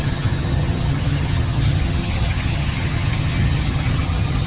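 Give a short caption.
Steady low rumble of outdoor street noise.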